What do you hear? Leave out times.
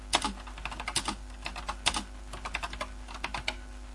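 Acorn Electron keyboard being typed on.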